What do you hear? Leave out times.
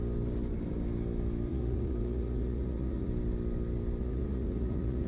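Vespa PX 150's single-cylinder two-stroke engine running through a DRC Victory racing exhaust, holding a steady speed with small rises and falls in pitch.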